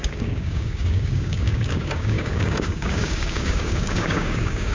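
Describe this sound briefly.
Mountain bike being ridden over a dirt trail, heard from an action camera: wind rushing over the microphone, tyre rumble and the rattle of the bike over bumps.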